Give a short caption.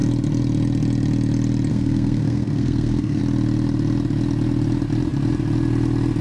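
2007 Yamaha FZ6's inline-four engine running at a steady engine speed through a homemade slip-on exhaust built from two glasspack mufflers. The note holds even throughout, with no revving.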